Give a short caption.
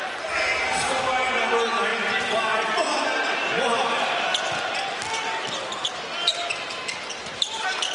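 Handball being bounced on an indoor court.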